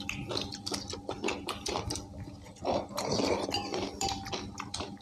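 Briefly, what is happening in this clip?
Spoons clinking and scraping irregularly against ceramic bowls of thick haleem as two people eat quickly, with chewing, over a faint steady hum.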